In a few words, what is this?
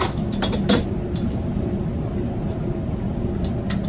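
ring light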